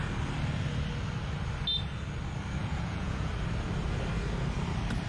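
Steady traffic noise from motorbikes and cars on a city road, a constant low rumble. A short high chirp sounds about two seconds in.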